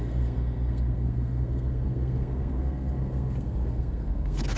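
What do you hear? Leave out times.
Car engine and road noise heard from inside the cabin while driving, a steady low drone.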